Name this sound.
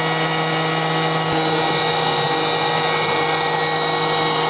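vacuum cleaner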